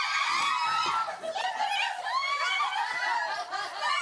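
Several women laughing and talking over one another at once, with high, overlapping voices throughout.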